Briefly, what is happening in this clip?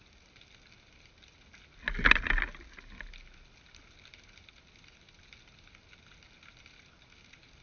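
Underwater sound heard through a camera's waterproof housing hanging on a basket-fishing rig: a faint, steady crackling hiss.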